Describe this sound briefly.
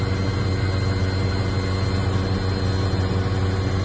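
Aircraft engines running steadily, heard from inside the cabin as a loud, even low hum with several steady tones above it.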